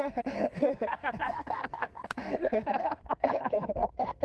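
Several men's voices shouting and talking over each other in a scuffle. A sharp click about two seconds in.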